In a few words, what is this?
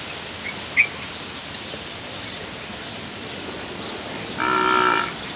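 animal call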